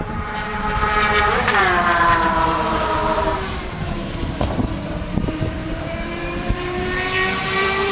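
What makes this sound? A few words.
motorcycle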